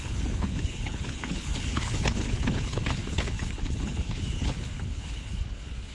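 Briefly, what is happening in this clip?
Trek Remedy mountain bike riding down a wet, rocky trail: a steady rumble of wind on the microphone and tyres on the ground, with frequent knocks and rattles of the bike over rocks and roots.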